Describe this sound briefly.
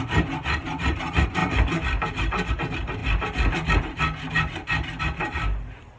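Rapid back-and-forth strokes of a Stanley hand shaping tool rasping the wood of an axe handle, rounding off the corners of its palm swell.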